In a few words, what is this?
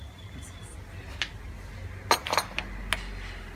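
tableware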